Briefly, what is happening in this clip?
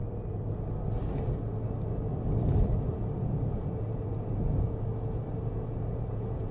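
Low road and tyre rumble heard inside the cabin of a Citroën Ami electric car on the move, with a steady hum under it.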